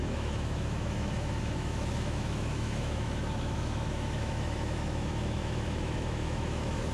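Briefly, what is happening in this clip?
Can-Am ATV engine running steadily, with no clear revving.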